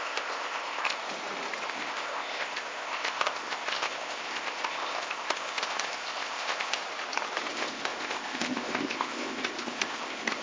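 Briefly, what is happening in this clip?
Light rain falling on a pond surface and the plants around it: a steady hiss with many separate drops ticking.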